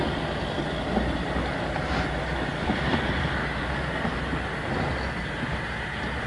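Kenworth semi-trailer truck's diesel engine running as it pulls a loaded trailer slowly past, a steady low rumble.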